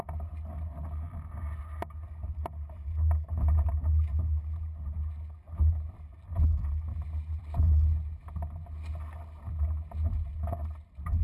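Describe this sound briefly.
Wind buffeting the microphone in uneven gusts, over water rushing along the hull of a Lightning sailing dinghy under sail, with a few faint knocks from gear aboard.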